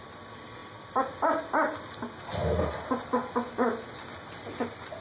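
Ten-day-old German Shepherd puppy whining and squeaking in short high calls, in little runs of two or three. A low muffled thump about two and a half seconds in.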